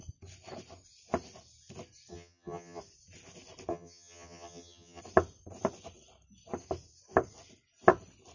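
A pestle crushing bird's-eye chillies and salt in a cobek mortar: scraping strokes and knocks, two or three a second, with several sharper knocks in the second half.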